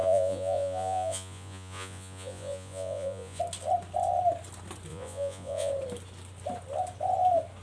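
Caged spotted doves cooing, short coo phrases following one another with hardly a break, over a steady low hum.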